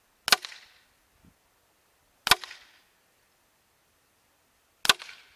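Three shots from a .22 Benjamin Nitro Piston Titan GP break-barrel air rifle firing at a paper target, about two to two and a half seconds apart. Each is a sharp crack with a brief ringing tail.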